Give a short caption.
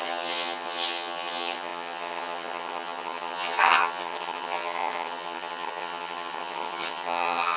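Soft rustling and scraping of nylon tent fabric and tarp, with scattered small knocks, as the damp tent floor is wiped dry by hand. A faint steady hum runs underneath.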